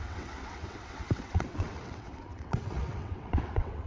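Aerial firework shells bursting overhead: about five sharp bangs at irregular intervals, the first about a second in and the last two close together near the end.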